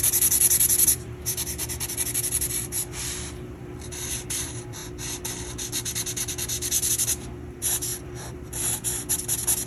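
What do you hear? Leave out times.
Sharpie fine-point marker scratching across paper as letters are coloured in: many short strokes with brief pauses between them, over a steady low hum.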